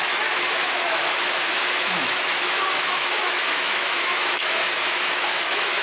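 Steady, even background hiss of room noise, with a light click near the end.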